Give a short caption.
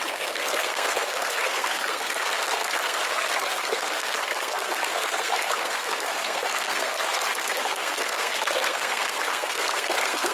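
Water in a small reef aquarium trickling and bubbling steadily, with many small splashes and pops.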